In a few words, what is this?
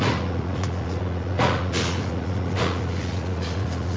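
wrapping paper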